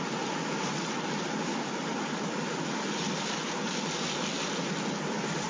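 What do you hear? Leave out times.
Steady rushing of fast-flowing river water.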